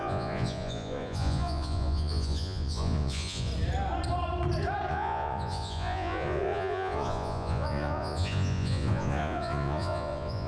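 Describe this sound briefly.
Basketball bouncing on a hardwood gym floor amid voices, with a deep steady bass tone underneath for long stretches.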